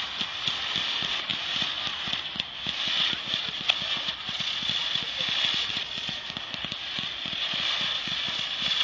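Fireworks crackling and popping in a rapid, unbroken stream as ground-fired fountains and shells go off, with one sharp crack about four seconds in.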